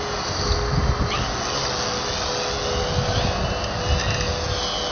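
Electric RC aerobatic plane passing in flight: the brushless motor and 15x8 propeller give a steady whine that steps up a little in pitch about one and a half seconds in, over a low rumble.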